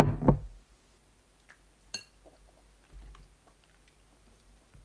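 Close-up eating sounds of a person biting into seafood: a short loud crackly bite near the start, one sharp glassy clink about two seconds in, then soft chewing clicks.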